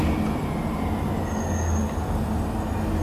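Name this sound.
rumble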